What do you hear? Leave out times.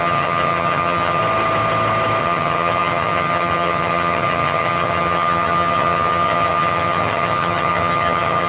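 Milling machine spindle driving a face mill through a shallow cut across a cast iron straight edge's prism face. It is a steady machine whine with a fast, even ticking over it.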